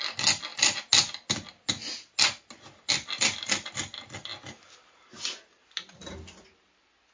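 Hand file rasping back and forth across the edge of a cut steel rose petal, about two to three strokes a second, smoothing off the burrs. The strokes stop about five seconds in, followed by a single duller knock.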